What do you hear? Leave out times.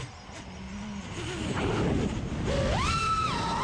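Freestyle FPV quadcopter's four Brother Hobby R6 2207 1800kv brushless motors and props on 6S, whining with pitch rising and falling with the throttle.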